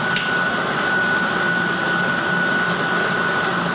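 Air-mix lottery drawing machine's blower running steadily as it mixes the balls before the first one is drawn: rushing air with a thin steady whine. One short click about half a second in.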